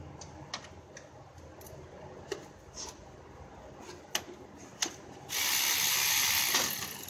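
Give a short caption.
Hand tools working on engine-bay parts: scattered ratchet-wrench clicks and light metal knocks.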